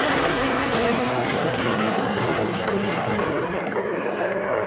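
Twin turbofan engines of an F/A-18 Super Hornet flying a display pass overhead: a loud, steady jet rush whose tone slowly shifts, easing slightly about four seconds in.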